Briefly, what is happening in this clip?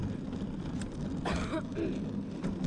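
Mountain bike ridden over rough off-road ground: a steady low rumble from tyres and rider's movement, with several rattles and knocks from the bike over bumps.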